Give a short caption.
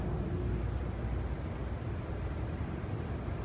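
Steady low rumble and hiss inside a PATH PA-5 subway car standing in the tunnel: the car's ventilation and onboard equipment running while the train is held.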